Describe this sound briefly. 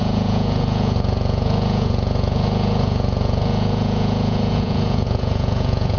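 Strongland garden tractor's engine running at a steady speed, driving the hydraulics of its mini backhoe attachment as it digs.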